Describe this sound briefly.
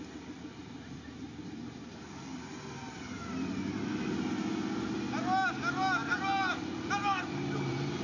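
Off-road SUV's engine running hard under load, its revs shifting up and down, as the vehicle crawls forward through deep swamp water.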